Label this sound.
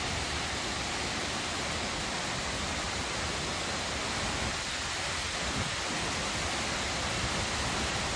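waterfall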